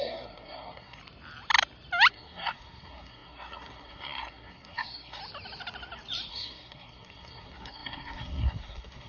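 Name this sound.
parakeet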